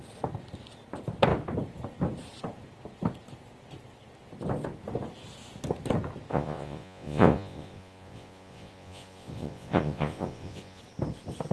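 Footsteps in flip-flops on a mobile home roof: an irregular series of short slaps and thumps, coming in clusters with brief gaps.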